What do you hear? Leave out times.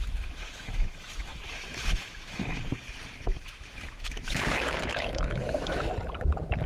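Shallow seawater lapping and splashing against an action camera at the water's edge, with sharp clicks.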